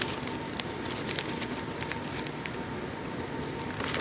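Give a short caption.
Bible pages being turned.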